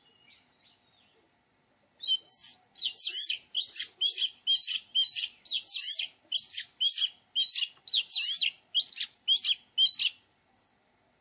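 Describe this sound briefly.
Oriental magpie-robin singing.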